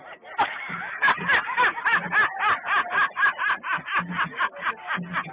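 A man laughing loudly in rapid, rhythmic bursts of about four a second.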